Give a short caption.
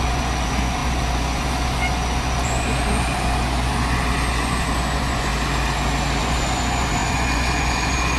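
Diesel fire trucks idling with a steady low drone.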